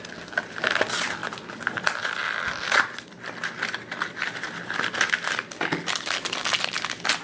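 Blind-bag toy packaging being opened by hand: a small cardboard box pulled apart, then a yellow plastic bag crinkled and torn open. It makes a dense, continuous run of crackles and rustles.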